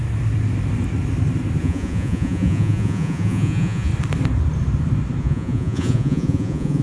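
A steady low rumble, with a couple of light clicks around the middle.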